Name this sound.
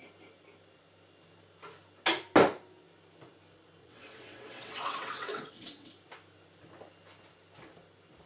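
glass of water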